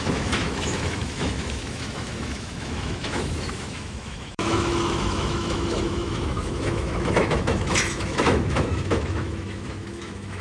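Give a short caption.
Diesel engines of heavy multi-axle tipper trucks running under load as they crawl through deep mud ruts, with scattered sharp cracks and clicks over the engine noise.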